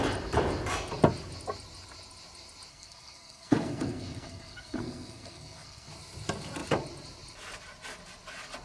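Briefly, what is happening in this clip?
Wood and stone being handled at a hut doorway: a string of irregular knocks, clunks and scrapes of planks and stones.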